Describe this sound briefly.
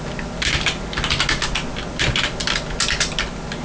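Computer keyboard typing.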